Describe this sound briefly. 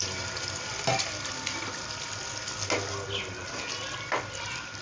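Curry in a nonstick wok sizzling and simmering with freshly added water, while a spoon stirs it and knocks against the pan a few times.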